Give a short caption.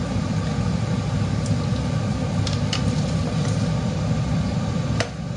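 Garlic, onion and ginger sizzling as they are sautéed and stirred in a saucepan, with a few light taps of the utensil against the pan, over a steady low hum.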